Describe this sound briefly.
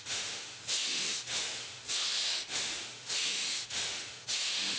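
Bhastrika (bellows breath) pranayama.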